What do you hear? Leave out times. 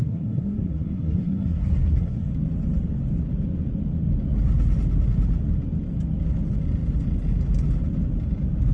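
Airliner cabin noise while taxiing after landing.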